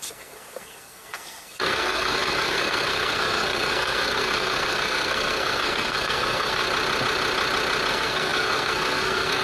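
Steady engine idling, as of a safari vehicle standing still, cutting in abruptly about one and a half seconds in and holding at an even level.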